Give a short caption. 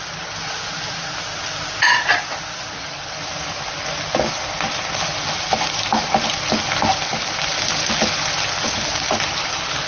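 Sliced onions and whole spices sizzling steadily in hot oil in a frying pan.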